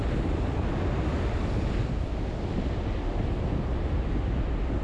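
Wind buffeting an action camera's microphone: a loud, steady rumbling hiss, heaviest in the low end.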